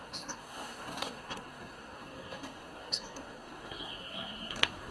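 A white marker pen tapping and scraping on the edge of a trim router's clear plastic base: scattered light clicks, and a short high squeak about four seconds in, just before the loudest click.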